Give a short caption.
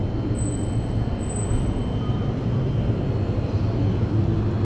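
A train passing.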